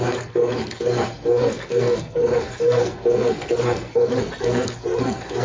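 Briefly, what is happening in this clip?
Brastemp Baby Mondial BLK20 top-loading washing machine agitating a load of towels in soapy water.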